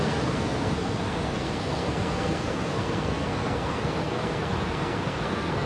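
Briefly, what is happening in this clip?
Small waterfall cascading over rocks.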